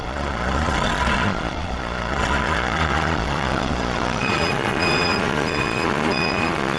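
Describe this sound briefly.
Diesel engine of a Volvo EW55 wheeled mini excavator running under working load.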